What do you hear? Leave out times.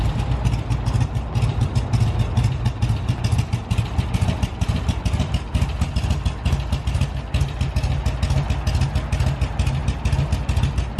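1967 Triumph TR6C Trophy's 650 cc parallel-twin engine running on a cold start.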